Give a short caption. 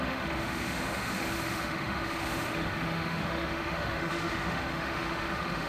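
Steady mechanical hum of running machinery with an even background noise and no separate press strokes.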